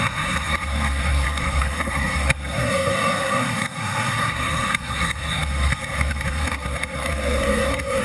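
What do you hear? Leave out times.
RC model jet's turbine engine running at idle as the Comp-ARF Flash taxis, heard from a camera mounted on the airframe: a steady whine whose pitch drifts a little up and down over a constant rushing noise and low rumble.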